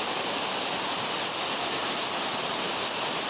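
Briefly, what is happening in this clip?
Steady rushing noise of running water, even and unbroken, with a few brief sharp clicks scattered through it.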